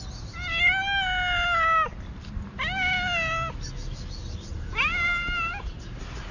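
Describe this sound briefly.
A stray cat meowing repeatedly at close range, about eight meows, two of them long and drawn out and the rest short, as it asks for food.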